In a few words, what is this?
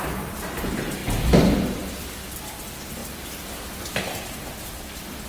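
bang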